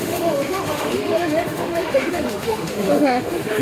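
Crowd chatter: several people talking at once in the background, with no single clear voice until one speaks up near the end.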